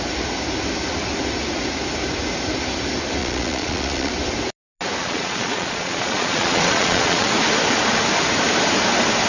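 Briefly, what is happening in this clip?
Steady rush of flowing water, first from a stone-lined water channel.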